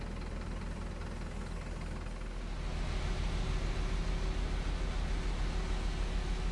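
The diesel engine of a 2001 Mercedes-Benz 1218 Atego truck idling steadily. About three seconds in the sound grows louder, and a steady rushing noise joins the hum.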